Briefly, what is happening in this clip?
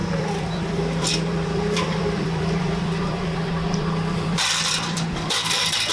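A forklift engine runs with a steady low hum.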